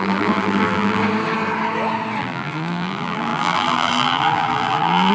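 Drift cars' engines revving on and off the throttle while their tyres squeal and skid through a corner. The sound dips briefly about halfway, then an engine revs up again, climbing in pitch toward the end.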